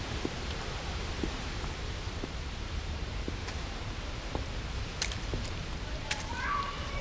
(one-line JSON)
{"title": "Bürknerstr., Neukölln, Berlin - walking, wind high above in tree crowns", "date": "2015-09-05 16:03:00", "description": "Sonopoetic paths Berlin", "latitude": "52.49", "longitude": "13.43", "altitude": "48", "timezone": "Europe/Berlin"}